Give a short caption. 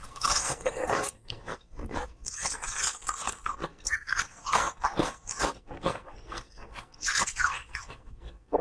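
Close-miked crunching as frosty ice cubes are bitten and chewed, with crisp, irregular crunches following one another throughout.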